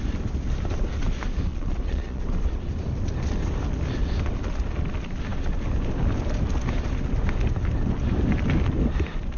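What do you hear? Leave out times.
Wind buffeting the camera microphone while riding a Giant Talon mountain bike on dirt singletrack: a loud, steady low rumble throughout, broken by frequent short knocks and rattles from the bike jolting over the rough trail.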